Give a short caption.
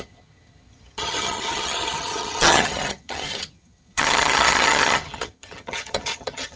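A power impact wrench undoing bolts, run in short trigger bursts that start and stop abruptly several times. Between the bursts come clicks and a few sharp metal clanks from tools and loose parts.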